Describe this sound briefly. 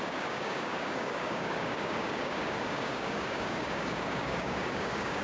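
Small surf washing onto a long sandy beach: a steady rushing noise, with wind rumbling on the microphone at times.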